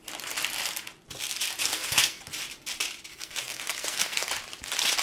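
Crinkling of small sealed plastic bags of diamond painting drills as they are handled and shifted, in irregular bursts.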